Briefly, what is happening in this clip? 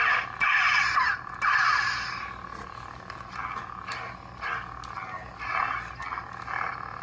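Lightsaber soundboard (Nano Biscotte v3) playing an Obi-Wan sound font through a small 20 mm speaker turned down low.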